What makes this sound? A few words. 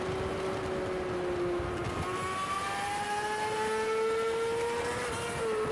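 motorcycle engine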